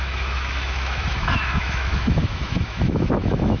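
Eating sounds of cooked shellfish being bitten, chewed and handled over a steady low outdoor rumble, with a dense run of short crisp cracks and clicks from about three seconds in as a sea snail shell is worked in the hands.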